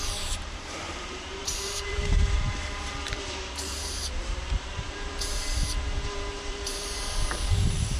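Aerosol spray-paint can hissing in five short bursts, the last the longest, as graffiti outline lines are sprayed. Under it runs a steady whine of several tones from a train, bending up slightly at first and dying away near the end.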